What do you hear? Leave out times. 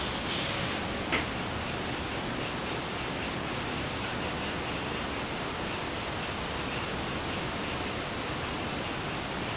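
Prismacolor colored pencil scratching across paper in fast, even back-and-forth strokes, faint throughout.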